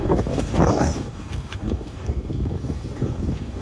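Wind buffeting the microphone over choppy water lapping at a rocky shore, with splashing from a dog swimming in the shallows. A louder rush of noise comes about a second in.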